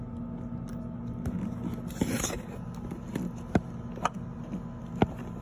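Ratchet and oil pressure switch socket working the switch loose: a short scrape a little past one and a half seconds in, then a few separate sharp metallic clicks.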